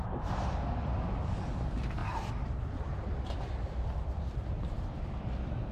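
Steady low wind rumble buffeting the microphone, with a few brief rustles and knocks as a fabric cover is pulled over a loaded folding trolley.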